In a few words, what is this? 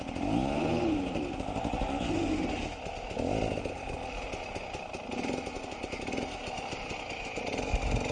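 motorcycle engine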